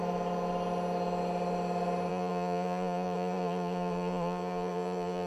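Xtool KNC91 automatic key-cutting machine running steadily, its cutter motor holding one even pitch as it mills a car key blade.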